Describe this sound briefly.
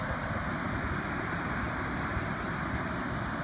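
Creek in flood, a fast brown torrent churning over rocks and past bridge piers: a loud, steady rush of water.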